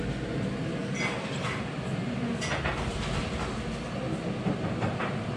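Steady low rumble of a busy food stall with a few short clinks of bowls and utensils scattered through it.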